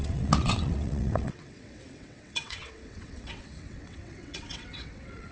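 A wood bonfire burns with a steady rush and a few sharp crackles, then stops abruptly about a second in. After that, metal dishes and utensils give a few quiet clinks.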